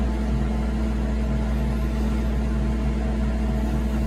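Steady low hum with an even hiss, unchanging throughout: the constant background noise of a running appliance in a small room.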